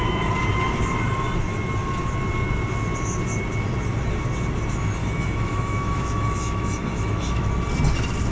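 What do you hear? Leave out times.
Irisbus Cristalis ETB 18 articulated trolleybus in motion, heard from inside at the front: the electric traction motor's whine rises slowly in pitch over a steady low road rumble.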